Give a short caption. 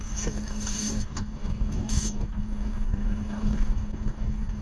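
Fishing boat's engine running steadily with a constant low hum, mixed with rumbling wind and water noise.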